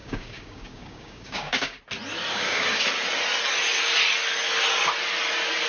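Vacuum cleaner switched on about two seconds in, its motor spinning up with a rising whine and then running steadily with a loud hiss. A few clicks and knocks of handling come before it starts.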